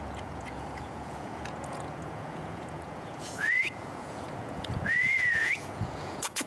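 A person whistling twice to call a dog: a short rising note, then a longer note that rises and falls. Two quick clicks follow near the end.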